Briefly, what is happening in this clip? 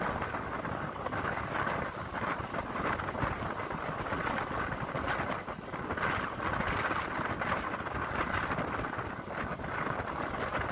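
Indian Railways EMU local train running along the track, heard from the side of the moving coach: a steady rush and rattle of wheels on rail.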